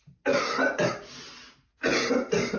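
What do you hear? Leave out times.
A man coughing hard in a fit of short, harsh coughs that come mostly in pairs, about six in all.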